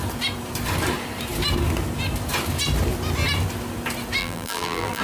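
A flock of zebra finches calling: many short, repeated calls overlapping one another, with some wing flutter. A sharp knock about four and a half seconds in is the loudest sound.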